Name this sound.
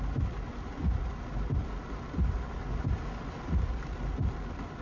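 windshield wiper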